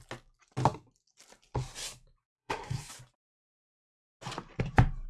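Cardboard trading-card box handled with gloved hands: short scrapes and rustles as the inner box slides out of its cardboard sleeve, with sharper knocks about half a second in and near the end.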